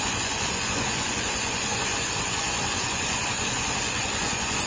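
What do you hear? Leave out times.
Sawmill's stationary engine running steadily, driving the large circular saw as a palm-tree log is ripped lengthwise: a constant mechanical drone with a steady high hiss over it.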